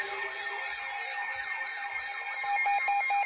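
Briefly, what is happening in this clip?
NOAA weather radio sounding its warning alarm.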